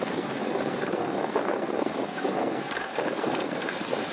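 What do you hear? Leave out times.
Motorcycle engine running steadily while riding along a street, with the noise of surrounding traffic.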